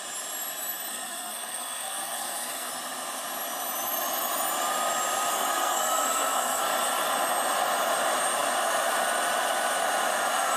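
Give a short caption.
Gas turbine of a 1/5-scale Kamov Ka-32 model helicopter spooling up.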